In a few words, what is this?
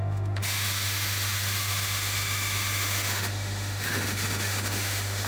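air tool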